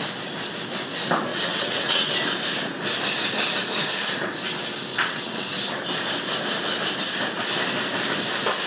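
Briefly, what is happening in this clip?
A school band performing a rhythm exercise without instruments: a repeated shushing, hiss-like sound from many people together.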